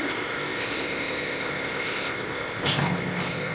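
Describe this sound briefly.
Jones and Shipman 540 surface grinder running, its wheel grinding a steel milling-vise jaw under flood coolant: a steady motor hum with a hissing grind that swells and fades as the table traverses, and two sharp ticks. The right end grinds heavier because the jaw's unsupported tip deflects.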